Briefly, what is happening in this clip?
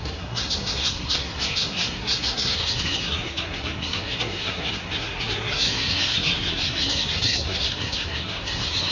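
Orange-chinned parakeets chattering: a continuous, rapid, high-pitched twittering with short squawky notes, broken by a few brief pauses.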